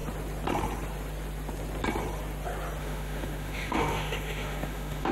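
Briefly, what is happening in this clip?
Tennis ball struck back and forth by rackets in a rally.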